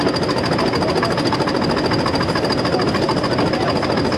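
English Electric Class 20 diesel locomotive working along the line: its eight-cylinder engine running under load with a fast, even beat and a steady high turbocharger whistle over it.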